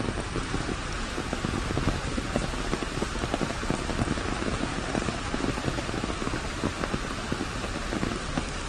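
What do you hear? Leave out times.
Steady rain pattering on an umbrella held overhead, a dense even patter of drops. One brief low thump comes late on.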